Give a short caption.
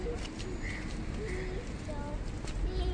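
Footsteps on brick paving, a string of light irregular steps, with several short faint voice sounds over a steady low rumble on the microphone.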